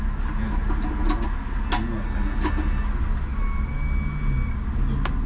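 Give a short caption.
Škoda 39T tram running, heard from inside the vehicle.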